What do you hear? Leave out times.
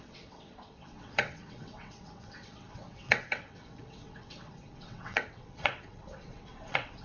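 A knife knocking on a wooden cutting board while potatoes are sliced: about six sharp, separate knocks at uneven intervals.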